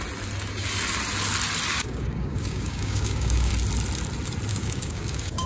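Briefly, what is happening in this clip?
Adai batter sizzling on a hot, oiled dosa griddle as it is poured and spread with a ladle.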